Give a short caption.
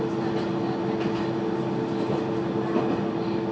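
Inside the cabin of a KiHa 120 diesel railcar under way: steady running noise with a constant hum.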